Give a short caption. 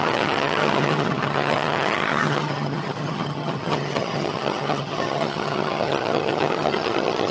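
Narrow-gauge steam train rolling past.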